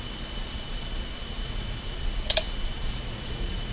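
A computer mouse clicks twice in quick succession about two and a half seconds in, over a faint steady hum.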